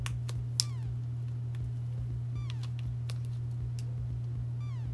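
White plastic fork clicking and scraping against a paper instant-noodle cup while stirring and lifting noodles, with a few short falling squeaks, over a steady low hum.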